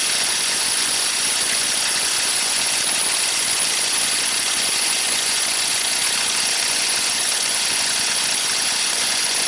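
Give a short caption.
Milwaukee FIW212 cordless impact wrench hammering continuously at a steady rate, rattling against a nut torqued to about 500 Nm and slowly backing it off.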